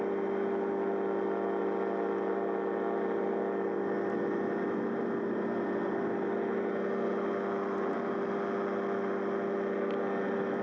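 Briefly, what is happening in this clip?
Gyrocopter engine running steadily at cruise power in flight, an even drone that holds one pitch throughout.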